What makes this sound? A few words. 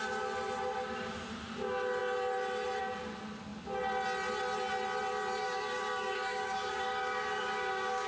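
freight train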